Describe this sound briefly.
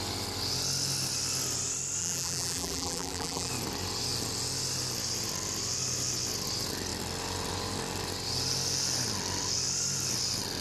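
Backpack petrol brush cutter running steadily as its nylon-line trimmer head cuts grass.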